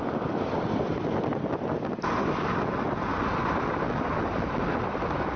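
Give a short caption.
Car driving along a country road, heard from inside the cabin: a steady engine hum with road and wind noise.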